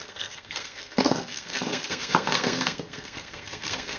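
Clear plastic zip-lock bag crinkling irregularly as it is opened and handled and the accessories inside are pulled out.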